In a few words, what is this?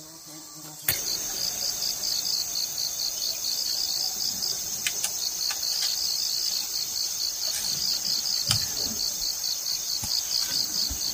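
insects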